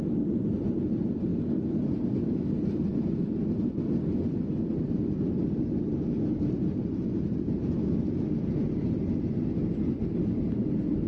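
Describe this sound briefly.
Steady, loud cabin rumble inside a Boeing 737-800 on approach with flaps extended: the noise of its CFM56-7B turbofan engines and the airflow over the fuselage, unchanging throughout.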